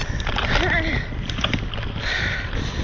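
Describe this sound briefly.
Wind noise on a GoPro action camera's microphone on a mountain bike: a steady, heavy low rumble from the wind and the tyres on rough ground.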